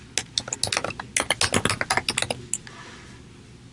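Computer keyboard typing: a quick run of keystrokes lasting a little over two seconds, starting just under half a second in.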